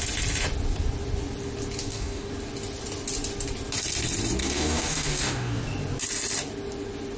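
Electric arc welding on a steel drum: three separate bursts of arc crackle, about a second long at the start, a longer and louder one around the middle, and a short one just after, with a steady low hum underneath.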